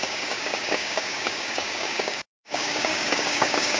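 Steady rain falling on wet rocks and leaves, with many small drop ticks; the sound cuts out completely for a moment about halfway through.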